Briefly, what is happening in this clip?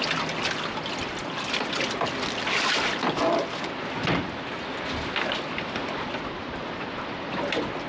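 Wind and water slapping against a small fishing boat, with scattered clicks and knocks of gear being handled aboard.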